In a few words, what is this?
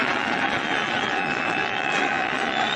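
stadium crowd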